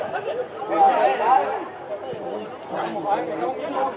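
Indistinct voices of several people talking and calling out close by, louder in the first two seconds and quieter after, with no clear words.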